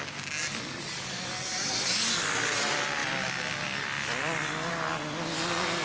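Motocross dirt bike engines revving, their pitch rising and falling, with a sharp climbing rev about five and a half seconds in.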